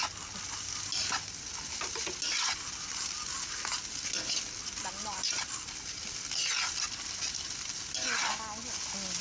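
Fried rice sizzling in a large pan while a spatula scrapes and tosses it, about one scrape every second.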